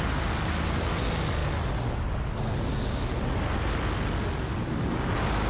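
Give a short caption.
Paramotor's two-stroke engine and propeller running continuously in flight, heard from the pilot's helmet with wind rushing over the microphone.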